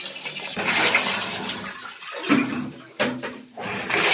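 Water pouring from the inlet of a Voltas fully automatic top-load washing machine into its drum, splashing onto the water already in the tub, during the machine's filling stage.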